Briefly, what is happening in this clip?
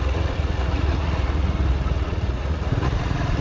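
Motorbike ride heard from the bike: the engine runs steadily under constant road noise and a heavy low rumble.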